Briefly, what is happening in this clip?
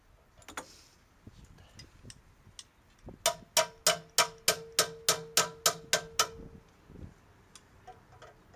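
Metal hand tools and fasteners clicking and knocking.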